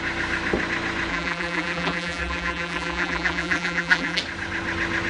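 Band sawmill running steadily, its engine-driven machinery giving a fast, even pulsing over a constant hum, with a brief high-pitched sound about four seconds in.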